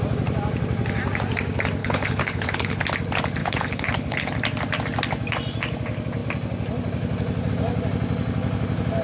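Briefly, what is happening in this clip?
Indistinct voices in the background over a steady low hum that sounds like an engine running.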